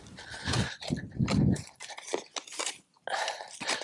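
A steel spade digging into dry, compacted field soil, with a series of crunches and scrapes as the blade cuts and lifts the earth.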